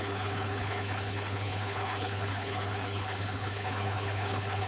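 Metal lathe running with its chuck spinning while a cutting tool turns down a cast iron piston blank: a steady motor hum with two constant higher tones over an even cutting noise.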